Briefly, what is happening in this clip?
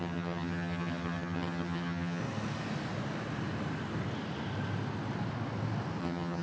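City street traffic: cars and other motor vehicles running and passing, a steady mix of engine and tyre noise.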